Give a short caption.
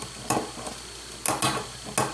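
Irregular small metallic clicks and ticks of a hook pick and tension wrench working the pins of a Eurospec lock cylinder.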